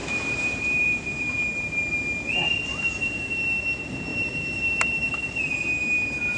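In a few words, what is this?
boatswain's call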